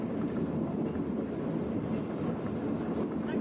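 Railway works draisine (motor rail trolley) running along the track: a steady engine and wheel-on-rail rumble. A brief high-pitched tone rises over it near the end.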